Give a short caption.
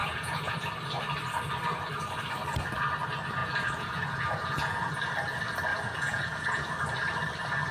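Steady hiss of a lit gas stove burner heating an opened tin can.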